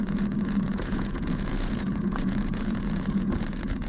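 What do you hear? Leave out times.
Steady rumble and rattle of a bicycle rolling along a bumpy dirt path, with many small knocks from the bumps and wind on the microphone of a bike-mounted camera.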